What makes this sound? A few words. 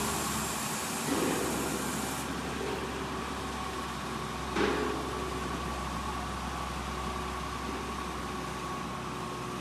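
diesel engine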